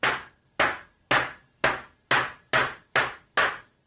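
A blade chopping a log of curd-cookie dough into small pieces, knocking on the countertop with each cut: nine sharp, evenly spaced chops, about two a second.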